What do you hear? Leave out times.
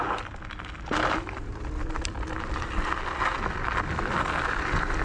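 MS Energy X10 electric scooter riding along a gravel path: steady tyre noise on the gravel with a low rumble, and a faint motor whine sliding up and down in pitch with the speed.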